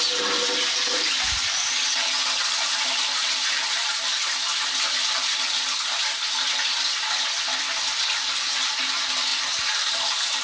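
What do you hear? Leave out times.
Royal Venton New Coronet low-level cistern flushing into an Armitage Shanks Magnia pan.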